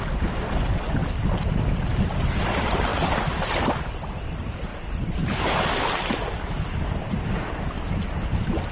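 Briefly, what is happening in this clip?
Small waves lapping and washing on a sandy river beach.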